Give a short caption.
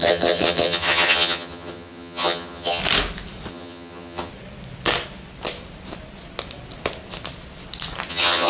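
Hands crinkling and rustling plastic candy wrappers, with sharp clicks of plastic surprise-egg capsules being handled and pulled apart.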